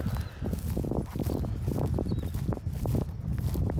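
Footsteps of a person walking through dry, mown grass stubble, irregular soft steps a few per second, over a low rumble of wind on the microphone.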